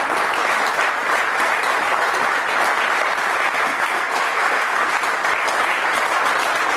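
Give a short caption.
An audience applauding steadily.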